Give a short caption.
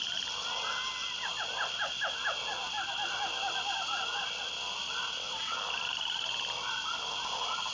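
Frogs croaking in a dense chorus over a steady high hum.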